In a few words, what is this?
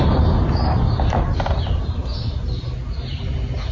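applicator tapping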